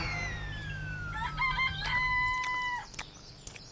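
A whistling tone glides steadily down in pitch over the first two seconds, like a diving plane, over a low rumble. Then a rooster crows: a few short notes and a long held last note that stops about three seconds in.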